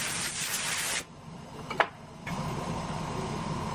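A loud steady hiss that stops about a second in, a single sharp click, then a small motor starts running steadily with an even hum.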